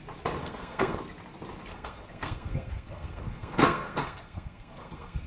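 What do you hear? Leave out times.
Footsteps on corrugated metal roof sheets, an irregular bang or thud with each step.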